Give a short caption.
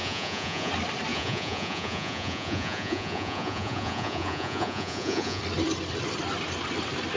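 Diesel-driven mobile corn sheller running while shelling corn cobs: a loud, steady machine din from the engine and threshing drum, with a few knocks and rattles from the cobs going through.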